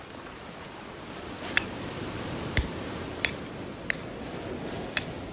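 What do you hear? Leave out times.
Sea water washing.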